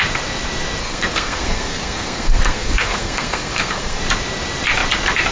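Typing on a computer keyboard: key clicks come in several short runs with brief pauses between them.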